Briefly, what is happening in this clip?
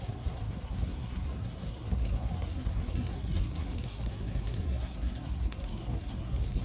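Heavy rain pattering on a car's windshield and roof, heard from inside the cabin over the steady low rumble of the car driving on a wet freeway.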